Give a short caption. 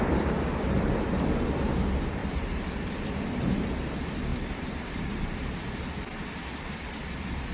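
Thunderstorm.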